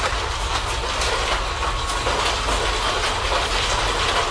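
An office building shaking in a strong earthquake: a loud, continuous low rumble with dense rattling and clattering of desks, fittings and loose objects.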